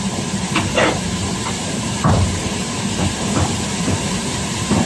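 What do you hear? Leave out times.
Chopped onion frying in a little oil in a stainless steel pot on a gas burner: a steady low sizzle and hiss. Over it come scattered off-camera knocks and clicks.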